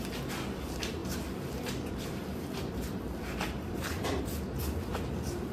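Gloved hands kneading and pressing a mound of minced fish on a plastic cutting board: soft, irregular squishing and patting over a steady low hum.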